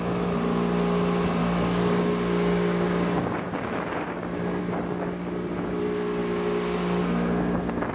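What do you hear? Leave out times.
Motorboat engine running steadily at speed, its even drone over the rush of water and wind on the microphone.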